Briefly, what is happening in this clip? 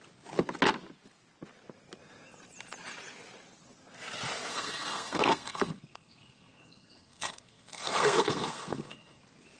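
Footsteps scuffing over a pile of old boards: three spells of scraping, each with a sharp knock, with faint bird chirps behind.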